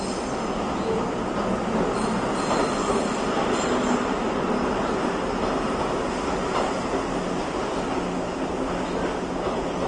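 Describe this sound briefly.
R44 subway cars pulling out of the station right alongside: a loud, steady rumble of steel wheels on the rails.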